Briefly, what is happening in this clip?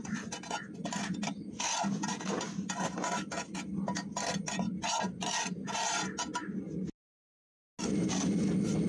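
A hand scoop scrapes up sand and tips it into the narrow gap between two brick walls, over and over, in quick scraping and pouring strokes.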